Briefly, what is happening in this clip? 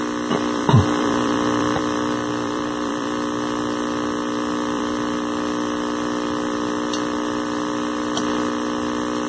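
Steady mains hum from a 1973 Toshiba C321 hybrid tube/transistor colour TV just switched on, with no high voltage up yet.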